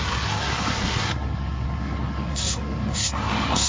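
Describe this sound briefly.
Drivetech4x4 12 V twin-cylinder portable air compressor running: a steady low hum under a noisy clatter.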